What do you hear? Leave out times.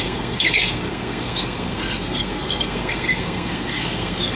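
Wild birds chirping and calling in short, scattered notes over a steady background hiss of outdoor ambience.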